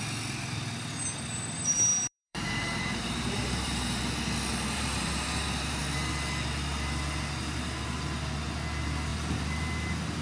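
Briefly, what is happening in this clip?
Heavy diesel earthmoving machinery running.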